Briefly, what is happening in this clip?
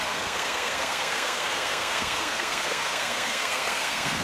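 Steady rushing hiss of small waves breaking and washing onto a sandy shore.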